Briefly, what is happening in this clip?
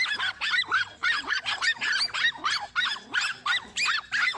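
Several dogs barking and yapping at once in a continuous frenzy, many short overlapping barks with no pause.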